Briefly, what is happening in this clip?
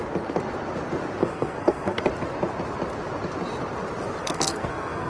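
Axial SCX6 1/6-scale RC rock crawler working its way up rock, its tyres and drivetrain scraping and clicking.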